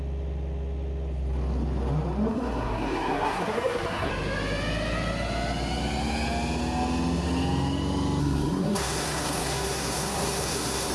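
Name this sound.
wood chipper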